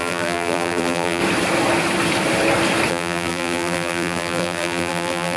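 Steady rushing of running water, with a faint even hum underneath.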